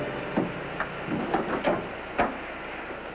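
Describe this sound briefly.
Steady hiss with irregular sharp clicks and clunks as glass oxygen helmets and their hoses are handled and fitted over a head.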